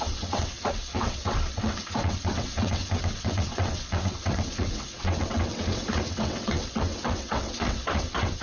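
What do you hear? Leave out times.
Potato masher pounding boiled potatoes with milk in a metal saucepan.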